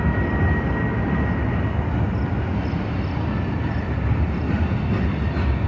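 Union Pacific manifest freight train cars rolling past: a steady rumble of wheels on the rails, with a faint high steady tone above it.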